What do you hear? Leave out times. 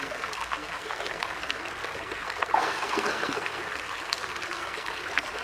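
Shallow stream running over rocks, a steady babbling flow, with a few brief louder splashes.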